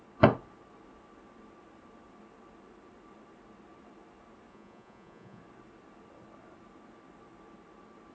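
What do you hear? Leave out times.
Four short, loud bursts of rushing breath-like air noise.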